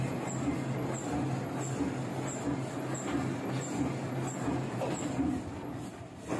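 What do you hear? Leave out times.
Heidelberg offset printing press running steadily.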